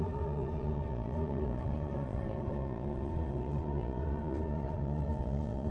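Kawasaki C151 metro train running, heard from inside the car: a steady rumble of wheels on rail with a steady whine from the traction equipment.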